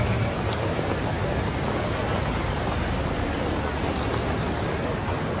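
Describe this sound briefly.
Steady rushing city street noise of traffic, with a faint murmur of voices.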